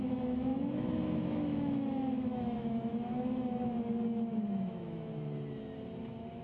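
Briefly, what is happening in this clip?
MAN Lion's City CNG city bus's engine and drivetrain heard from inside the passenger cabin while the bus is moving: several whining tones rise and fall in pitch over a steady rumble.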